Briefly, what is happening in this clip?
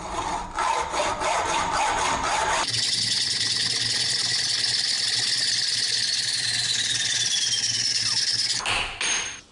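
Hand sawing and filing on an aluminium tube ferrule: rhythmic back-and-forth strokes in several separate bouts, with one stretch of steady hiss and a slowly falling whine.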